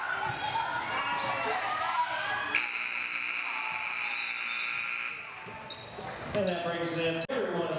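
Gym scoreboard buzzer sounding about two and a half seconds in, one steady high tone held for about two and a half seconds. Before it, a basketball bouncing amid players' and crowd voices; voices return after it.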